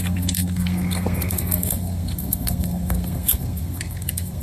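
Brass .38 Special cartridges clicking and clinking as they are taken from the box and pushed by hand into the cylinder of a Colt King Cobra revolver: a scatter of light metallic clicks over a steady low hum.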